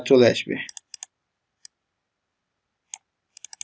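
Short, sharp computer mouse clicks, a few spaced out and then a quick run of four or five near the end, as text in a web form field is clicked and selected.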